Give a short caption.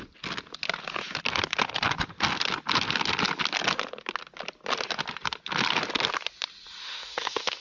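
Groundbait being handled and mixed: a plastic bag crinkling and rustling, with the crumbly mix rasping and crackling as it is poured and worked by hand, in irregular bursts with short pauses.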